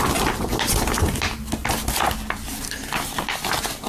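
A large paper poster being folded back up by hand: paper rustling with a series of short, sharp crackles.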